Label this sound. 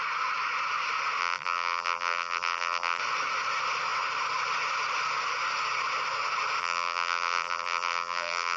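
line static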